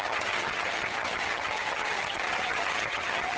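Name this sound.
audience applause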